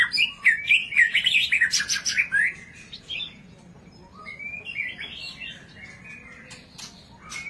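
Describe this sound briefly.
White-rumped shama singing.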